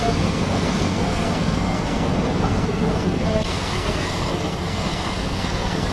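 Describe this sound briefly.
A small river boat's engine running steadily as the boat travels.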